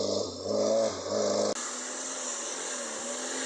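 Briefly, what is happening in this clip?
Off-road 4x4 engine revving under load on a rough dirt track, its pitch rising and falling with the throttle.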